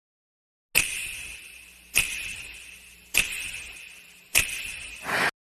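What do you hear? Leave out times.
A short burst of applause that cuts off abruptly.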